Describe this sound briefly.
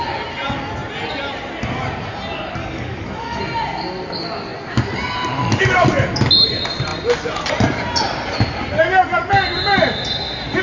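A basketball being dribbled on a hardwood gym floor during play, with shouts from players and spectators in an echoing gym.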